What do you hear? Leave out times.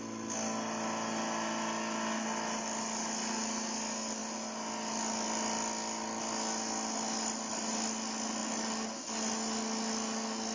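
CNC wood lathe running.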